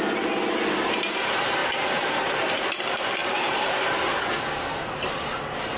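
Steady factory machinery noise with a hum that fades after about a second, broken by a sharp metallic click and, about two and a half seconds in, a louder knock as an aluminium pressure-cooker lid is handled on a press.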